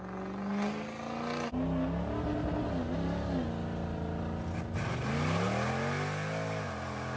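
Car engine revving, its pitch rising and falling several times, heard in a few short pieces joined by abrupt cuts.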